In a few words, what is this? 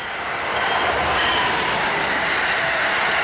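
train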